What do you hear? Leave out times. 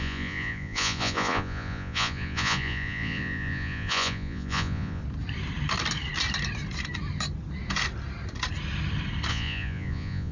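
A cat meowing with thin, high, falling calls several times, over light clicks and taps from handwork at a workbench and a steady low hum.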